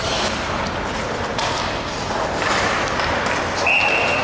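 Ice hockey play on the rink: skates scraping the ice and sticks and puck knocking. A short, steady, high whistle blast sounds near the end.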